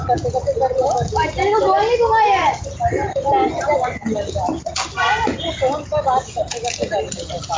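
Indistinct voices of people talking close by. A single sharp click about four and a half seconds in is the loudest sound.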